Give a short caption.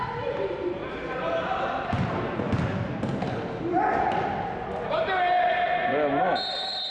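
Basketball dribbled and bouncing on an indoor court, with players and bench shouting in an echoing sports hall.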